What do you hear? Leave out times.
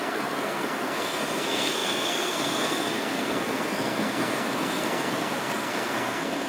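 Steady rushing air noise from an electrostatic powder coating booth's fans and air system running.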